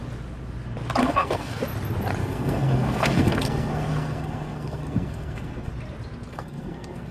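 Knife work and wet handling of ocean sunfish flesh and organs on a wet floor: a few knocks and clatters in the first half, the sharpest about three seconds in, with wet sloshing noise.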